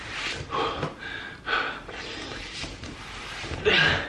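A man breathing hard in short, noisy breaths while pulling layered T-shirts off over his head, the cotton fabric rustling in between; the loudest breath comes at the very end.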